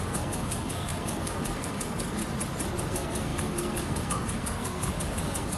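Tiny brass single-acting beam steam engine running steadily, its strokes giving a faint, even ticking of about five a second. It is running at the limit of the small heat of a mosquito-repellent candle flame.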